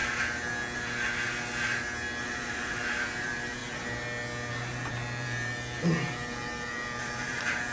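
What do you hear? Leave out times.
Corded electric hair clippers buzzing steadily as they shave hair from a head, the buzz growing louder and softer in stretches as they work through the hair. A few brief knocks come through.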